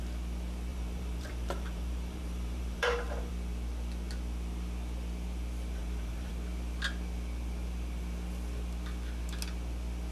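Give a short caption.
Steady low hum under a handful of sharp knocks and clicks as parts on the lathe's carriage are handled.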